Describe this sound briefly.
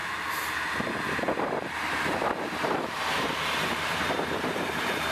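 A two-car Pacer diesel railbus passes close by with its underfloor diesel engines running.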